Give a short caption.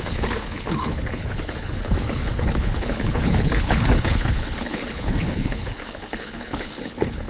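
Mountain bike rolling fast over a rocky trail: a steady low rumble of wind on the microphone and tyres on rock, broken by frequent knocks and rattles as the bike hits stones.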